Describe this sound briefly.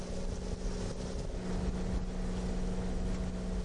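Sailing yacht's inboard diesel engine running steadily under way, a constant hum, with wind rumbling on the microphone.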